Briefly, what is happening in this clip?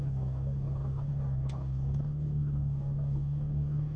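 A Suzuki Cultus's small three-cylinder petrol engine running at low revs as the car moves off slowly, heard from inside the cabin.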